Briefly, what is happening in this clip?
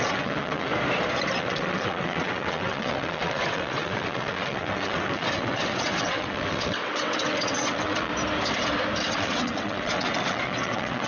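Caterpillar 312C excavator's diesel engine running steadily under digging load, with the hydraulics working and frequent clanks from the bucket and linkage.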